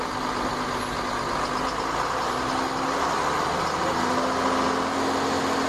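Heavy vehicle engines running as a bus and a truck squeeze past each other at close quarters: a steady engine hum with road noise, the hum rising slightly in pitch about halfway through.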